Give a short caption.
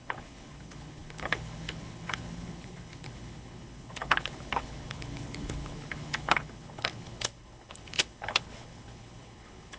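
Handling noise from a stiff old photo album: irregular sharp clicks and taps as its paper pages are turned and handled, over a low steady hum.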